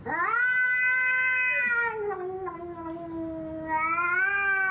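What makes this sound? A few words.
cat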